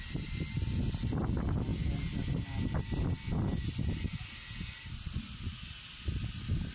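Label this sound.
hiss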